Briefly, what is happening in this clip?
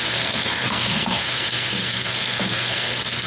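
Spaghetti, chicken and vegetables sizzling in a pot while they are stirred and tossed with a spatula and tongs.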